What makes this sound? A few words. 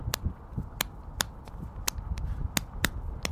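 wind noise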